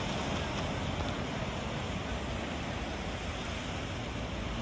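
Steady rushing noise of a rainy roadside: traffic on the wet road and light rain, with wind buffeting the microphone.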